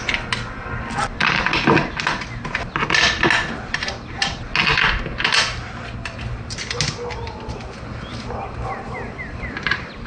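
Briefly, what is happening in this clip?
Sharp metallic clicks and clinks at irregular intervals as a metal top intake cover is set onto a J-series V6 and its bolts are dropped in and placed by hand.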